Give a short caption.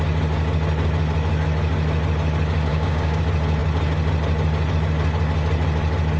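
Heavy diesel engine of a construction machine running steadily at a low, even speed.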